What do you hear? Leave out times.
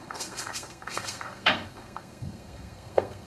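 Pool balls clicking and knocking as they are picked up and set back on the table: a scattered run of sharp clicks.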